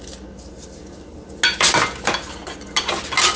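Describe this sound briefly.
Kitchen handling noises: three short bursts of rattling and scraping as refrigerated biscuits are worked out of an opened cardboard biscuit can and set on a glass baking dish.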